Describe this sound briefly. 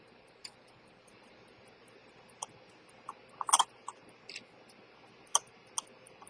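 Small, irregular clicks and taps of an enamel watch dial being handled and pressed into place on an Elgin pocket watch movement in its movement holder.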